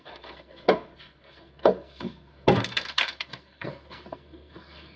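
Hard plastic knocks and clicks from a TV's moulded plastic subwoofer enclosure being handled at its mounting clips: single knocks about one, two and four seconds in, with a quick run of rattling clicks around three seconds, over a faint steady low hum.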